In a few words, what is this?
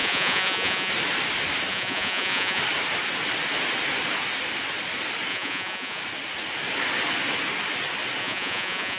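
rain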